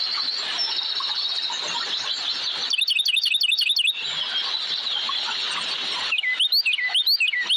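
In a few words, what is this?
bird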